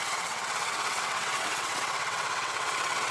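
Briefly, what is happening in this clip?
Small petrol engine of a Rybak tracked motor tow unit running steadily under load as it hauls a sled through snow.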